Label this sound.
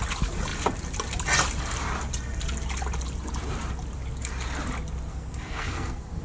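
water splashing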